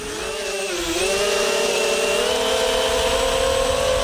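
Whine of an FPV racing quadcopter's Xhover XH2204 2300 kV brushless motors spinning up, fading in at the start. The pitch dips about a second in, then climbs slowly and steadily as the throttle comes up.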